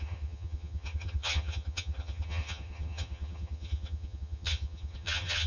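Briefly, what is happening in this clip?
Plastic clicks and rattles of a Nerf Modulus Tri-Strike blaster being worked by hand while its magazine is jammed.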